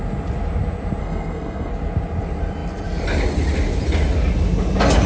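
Diesel freight locomotives pushing a string of loaded covered container cars slowly past, with a steady low rumble. Near the end comes a short, high squeal, the loudest sound.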